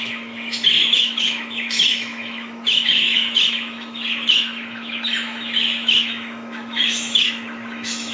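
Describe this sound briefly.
Budgerigars chirping and warbling in a fast, busy stream of short chirps.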